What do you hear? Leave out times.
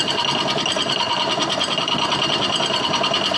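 Auger powder filling machine running two dosing cycles of whey protein powder, a short one and a longer one. Each cycle starts and stops abruptly as a loud, fast, even mechanical rattle, with a quieter steady hum in the gap between them.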